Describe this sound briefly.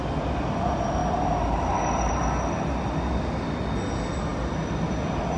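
Taipei MRT Circular Line train running on the curved elevated track.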